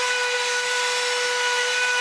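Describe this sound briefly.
Makita trim router on a CNC gantry, spinning at 30,000 rpm and carving HDMR board with a ballnose bit at full 14 mm depth. It gives a steady, unchanging high whine with a hiss of cutting underneath.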